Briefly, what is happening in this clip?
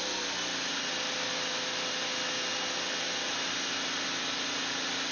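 Teande electric pressure washer running with the trigger held, spraying through a 15-degree nozzle: a steady hiss of water spray.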